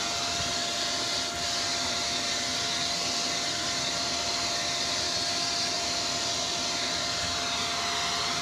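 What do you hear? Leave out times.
Upright vacuum cleaner running steadily with a constant whine, its hose wand sucking up dust from a tile floor. A few faint clicks are heard along the way.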